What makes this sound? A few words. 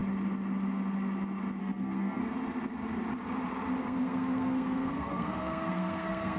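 RC boat motor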